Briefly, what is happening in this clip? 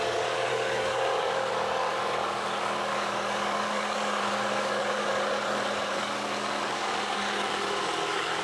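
Xenon CDJS1845 18 V cordless jigsaw running steadily at full speed while cutting a curve through 12 mm plywood, its pendulum (orbital) action off.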